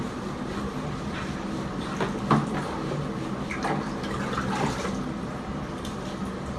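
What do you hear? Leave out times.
Water splashing and dripping as a soapy French bulldog is washed by hand in a sink, over a steady low hum.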